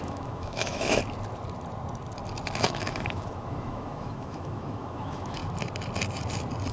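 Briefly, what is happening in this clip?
Wooden-handled fillet knife slicing through raw northern pike flesh along the Y-bones, giving a few faint, irregularly spaced crunches and scrapes as the blade works past the small bones.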